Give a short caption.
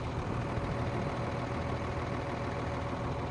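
Heavy vehicle engine running steadily.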